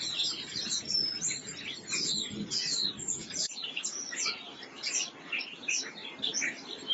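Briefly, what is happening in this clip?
A flock of house sparrows chirping without a break, many short, high chirps overlapping.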